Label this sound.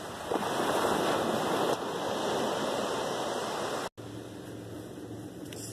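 ocean waves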